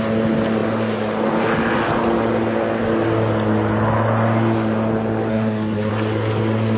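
Mountfield MC380 Li cordless battery lawnmower cutting grass, its electric motor and blade running with a steady hum that holds its pitch under load.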